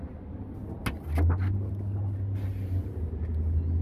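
A couple of sharp clicks about a second in, then a low steady engine hum.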